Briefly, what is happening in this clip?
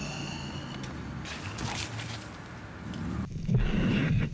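A large pile of burning match heads hissing as it flares.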